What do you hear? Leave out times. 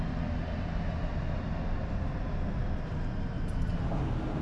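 Calgary CTrain light-rail train running through Sunnyside station.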